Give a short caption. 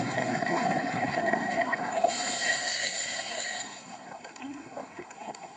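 Scuba diver's breathing through a regulator, recorded underwater.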